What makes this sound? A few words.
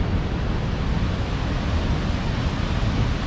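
creek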